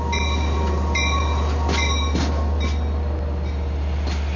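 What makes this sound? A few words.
train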